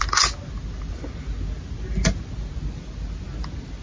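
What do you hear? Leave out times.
A 3x3 speedcube being turned fast by hand.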